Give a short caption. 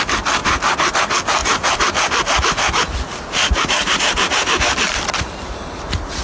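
Small hand saw cutting through a dead branch, in long runs of quick, even back-and-forth strokes with short pauses between runs.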